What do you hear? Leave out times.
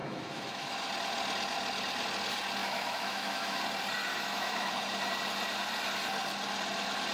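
Belt sander grinding brass.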